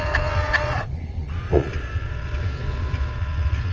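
Jeep Grand Cherokee ZJ power memory mirror's repaired adjustment motor running on a bench power supply. It gives a whine with a light tick about every 0.4 s, stops about a second in, then runs again with a quieter, steadier whine. The motor is tilting the mirror glass properly.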